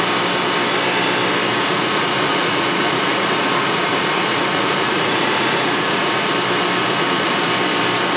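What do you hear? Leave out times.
Steady, unbroken drone of ship engine-room machinery.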